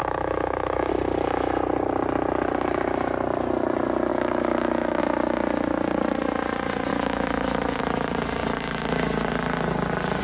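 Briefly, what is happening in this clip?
Helicopter flying overhead.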